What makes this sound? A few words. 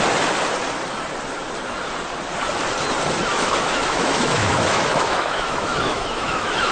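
waves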